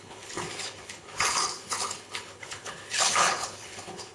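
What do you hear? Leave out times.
Kittens pawing at toys inside a wooden peek-a-boo box with holes, making irregular bursts of clinking and rattling.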